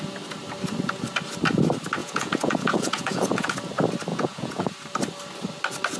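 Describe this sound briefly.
Body filler being spread and scraped over a car door panel with a hand spreader: irregular scraping strokes mixed with quick clicks and taps of the blade on the panel.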